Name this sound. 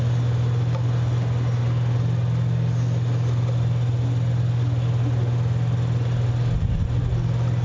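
hum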